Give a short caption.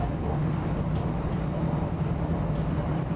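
Commuter train running at speed, heard from inside the passenger coach: a steady rumble of wheels on rails with a constant low hum.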